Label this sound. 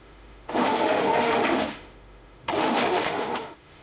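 bread machine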